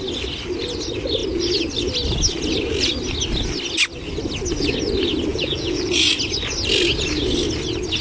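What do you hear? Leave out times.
A flock of house sparrows chirping constantly, with wings fluttering as they fly in to the hand, over the low, steady cooing of pigeons.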